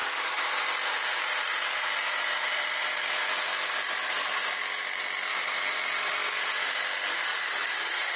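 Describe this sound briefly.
Electric jigsaw running steadily as it cuts a long straight slot through a white-faced board.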